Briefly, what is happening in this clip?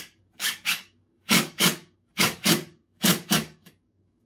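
Cordless impact driver driving a screw into a doubled wood board in short trigger bursts.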